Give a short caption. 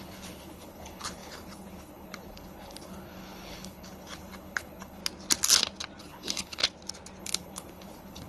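Plastic protective film and adhesive liner being peeled and handled on a phone back glass: scattered crinkles and small clicks.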